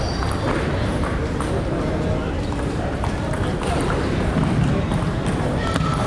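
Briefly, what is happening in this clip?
Table tennis ball clicking off paddles and table in a rally, with scattered sharp ticks, a few short high squeaks, and voices echoing in a large sports hall.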